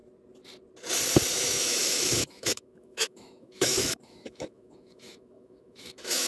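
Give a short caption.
Cordless drill boring holes through a thin aluminium strip backed by wood.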